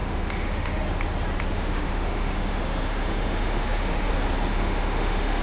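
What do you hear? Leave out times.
Outdoor street noise along a parade route: a steady low rumble under an even hiss.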